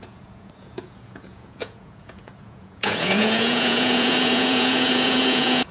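Prestige mixer grinder blending a jar of curd: a few light clicks as the steel jar is seated on the base. Then, about three seconds in, the motor starts with a brief rising whine, runs steadily for nearly three seconds and cuts off suddenly.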